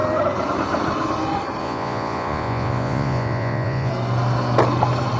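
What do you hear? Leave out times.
Sur-Ron Light Bee X electric dirt bike riding, its motor whine rising and falling in pitch as the speed changes, over steady tyre and wind noise. Short stretches of low hum come and go.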